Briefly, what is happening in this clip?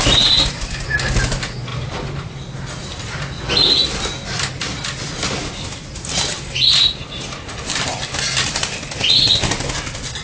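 A caged pied starling (jalak suren) flapping its wings and scrabbling about the cage.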